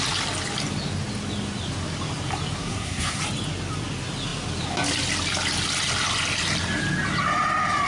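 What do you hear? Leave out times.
Water splashing and sloshing in an aluminium basin as raw pork is washed and rubbed by hand.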